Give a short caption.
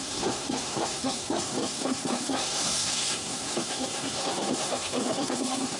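Pen drawing short lines on paper.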